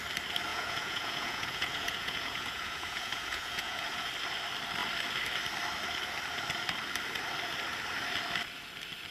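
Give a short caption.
OO gauge model train running on track, with a DCC sound-fitted diesel locomotive's engine sound: a steady mechanical running sound with a hum and light clicks.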